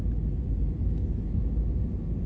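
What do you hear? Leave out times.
Steady low cabin noise of an airliner in flight, the engines and rushing air heard from inside the cabin, with a faint steady hum on top.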